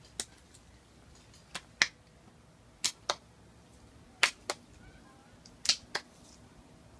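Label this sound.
hand clap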